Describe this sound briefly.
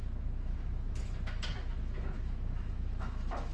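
Red ratchet lashing straps and their metal hooks being handled, giving a few scattered clicks and knocks over a steady low hum.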